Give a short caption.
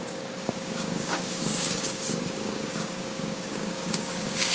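Domestic cat purring faintly and steadily.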